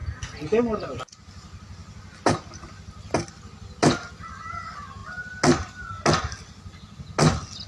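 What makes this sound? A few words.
hatchet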